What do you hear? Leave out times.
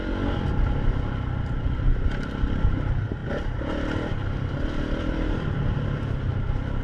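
Dirt bike engine running while the bike rides a rough trail, with rattling and clatter from the bike over the ground.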